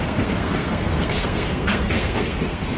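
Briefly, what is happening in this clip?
JR Freight EH200 'Blue Thunder' electric locomotive passing.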